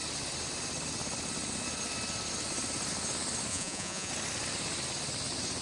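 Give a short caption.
UH-60 Black Hawk helicopter running on the ground with its main rotor turning: a steady rotor and engine noise with a faint high whine.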